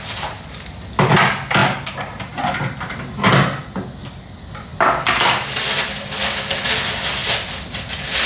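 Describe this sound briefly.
Hard plastic and metal coffee-machine accessories being handled and set down on a countertop.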